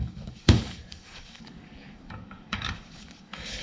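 Gloved hands fitting a bolt through a greased, freshly bushed sway bar link: rubbing and scraping of the parts, with one sharp click about two-thirds of a second in and a few more short scrapes near the end.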